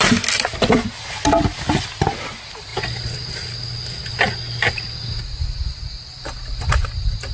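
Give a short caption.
Firewood being chopped.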